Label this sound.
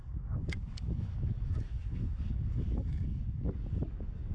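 wind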